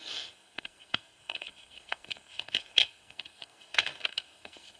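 Blu-ray discs and their clear plastic disc tray handled by hand: a scatter of light plastic clicks and ticks at an uneven pace, with a brief soft rustle just after the start.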